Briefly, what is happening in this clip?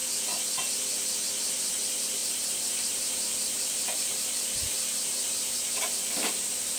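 Cicadas calling in a continuous, steady shrill buzz, with a few faint short ticks now and then.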